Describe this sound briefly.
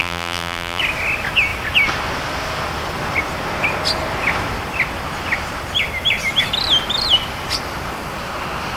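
Birds chirping and singing again and again in short calls and fast trills of repeated notes, over a steady rushing wash of surf breaking on the beach.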